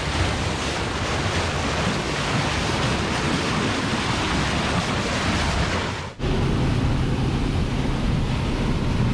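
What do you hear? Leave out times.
Water rushing and splashing off the bow of a Jeanneau Merry Fisher 895 motorboat underway at sea, with heavy wind buffeting the microphone.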